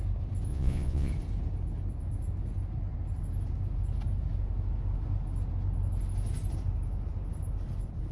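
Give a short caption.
Bus on the move: a steady low rumble from the engine and road, with brief rattles now and then.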